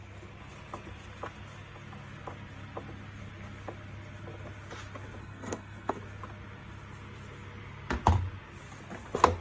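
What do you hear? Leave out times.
Plastic clicks and knocks from the housing of a Zelmer Solaris Twix vacuum cleaner being unclipped and opened by hand, irregular and sharp.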